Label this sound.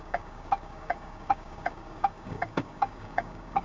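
turn signal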